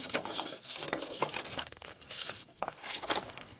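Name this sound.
scraping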